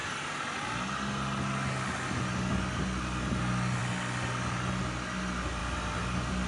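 Small handheld sander running against a car's body panel, sanding body filler (putty) over a dent. A steady whirring hiss, with a low hum that comes in about a second in.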